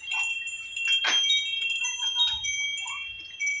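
Wind chimes ringing, several high steady notes overlapping and dying away. One short click sounds just over a second in.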